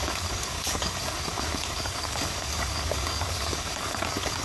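Wood campfire crackling, with irregular sharp pops; two louder pops come about a half and one and a half seconds in.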